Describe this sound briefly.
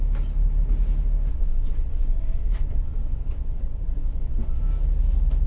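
Double-decker bus engine running with a steady low drone, heard from inside the upper deck, with a few light rattles and clicks from the bus body.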